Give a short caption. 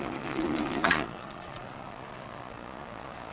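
A ship's heavy steel door opening onto the bridge wing.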